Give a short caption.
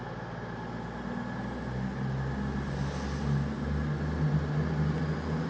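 CrossCountry Voyager diesel-electric multiple unit.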